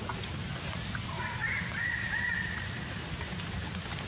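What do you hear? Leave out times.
Forest ambience: a steady high insect drone over a low rumble.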